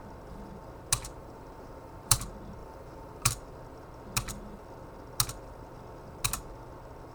Sound effects > Objects / House appliances
CMPTKey-Blue Snowball Microphone, CU Caps Lock Nicholas Judy TDC
Pressing a caps lock button on a keyboard.
button, keyboard, foley, Blue-Snowball, Blue-brand